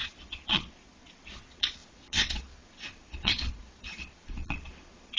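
Kitchen knife cutting through a whole raw chicken on a cutting board, a string of short, irregular crunching and scraping sounds as the blade is worked through the tough middle of the bird to split it in half.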